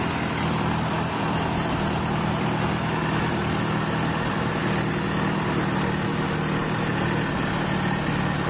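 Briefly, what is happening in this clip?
Tractor's diesel engine running steadily at working speed, powering a tractor-mounted combine harvester that is cutting paddy, heard from the driver's seat.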